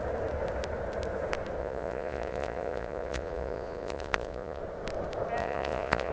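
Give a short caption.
Lineside steam-railway recording played from a vinyl LP: a steady rushing noise under frequent record-surface clicks and crackle.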